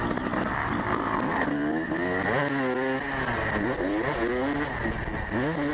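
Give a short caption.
Motocross bike engine heard from on board, revving hard and backing off over and over.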